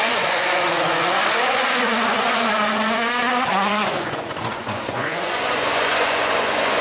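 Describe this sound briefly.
World Rally Car engines, 1.6-litre turbocharged four-cylinders, driven flat out on a gravel stage.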